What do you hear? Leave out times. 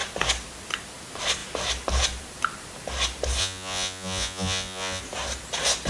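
Flat paintbrush stroking rabbit skin glue size across a stretched cotton canvas in quick back-and-forth cross strokes.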